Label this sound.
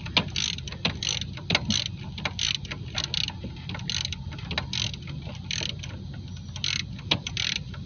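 ratchet wrench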